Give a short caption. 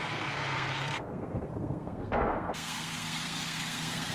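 Battle sounds cut together: the engines of tracked armoured vehicles (tanks and an infantry fighting vehicle) running with a low steady drone, under repeated gunshots and heavier artillery-like firing.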